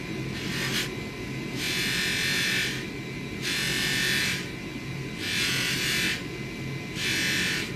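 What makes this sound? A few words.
buffing wheel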